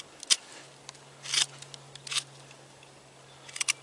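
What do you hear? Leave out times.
Swiss Army knife's small saw blade cutting into a green willow stick, in short, irregularly spaced strokes, some in quick clusters of two or three.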